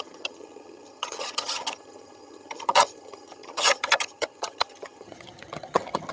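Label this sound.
toolbox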